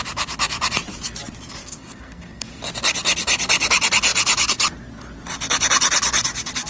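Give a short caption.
Fingernails being shaped.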